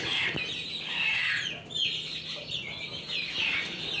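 Young chickens peeping: a steady chorus of short, high, downward-sliding peeps, with a single sharp click about half a second in.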